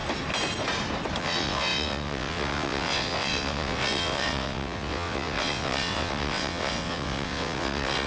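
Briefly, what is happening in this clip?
Loaded freight train of covered hopper and box cars rolling past, steel wheels running loud and steady on the rails with repeated clicks as the trucks cross the rail joints.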